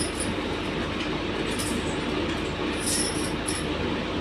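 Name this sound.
background noise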